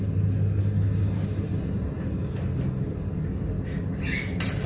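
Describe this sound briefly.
Low steady hum with a few faint clicks.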